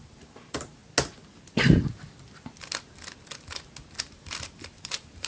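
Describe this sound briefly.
Guhong v2 3x3 speed cube's plastic layers clicking as they are turned quickly by hand, in fast runs of clicks.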